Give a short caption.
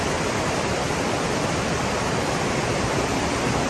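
River water rushing over rocks and shallow rapids: a steady, even rush of flowing water that does not change.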